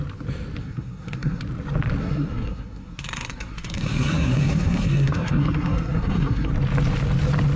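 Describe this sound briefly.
Mountain bike ridden over hard dirt and loose gravel, heard from a camera mounted on the bike: a steady low rumble of wind and tyre noise, with the bike rattling and clicking sharply over stones.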